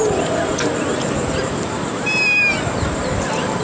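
A kitten gives one short meow about two seconds in, falling slightly in pitch.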